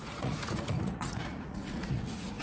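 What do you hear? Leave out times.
Scattered light clicks and knocks of a sandwich maker's plastic housing and loose nonstick cooking plates being handled, with one plate lifted off the others.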